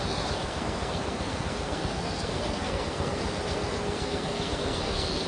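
Outdoor ambience among fruit trees: a steady low rumble, with faint high chirping that comes and goes and a faint steady hum underneath.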